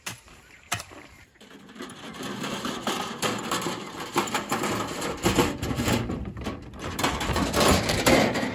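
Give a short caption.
A hoe striking stony soil in sharp, irregular knocks.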